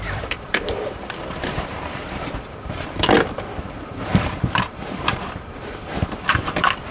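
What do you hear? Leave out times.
Gear being unpacked from a plastic sled: scattered rustles, knocks and clicks of bags and items being handled.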